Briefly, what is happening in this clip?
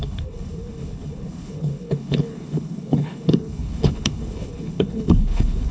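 Irregular metallic clicks, taps and a few sharper knocks of hand tools and fixings as a mechanic works on bolts around a BMW 330d's gearbox during a clutch job, with low rumbling bumps of handling noise in between.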